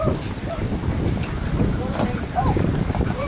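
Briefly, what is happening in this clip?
Hoofbeats of a Gypsy Vanner horse clip-clopping as it pulls a cart, with a low rumble underneath.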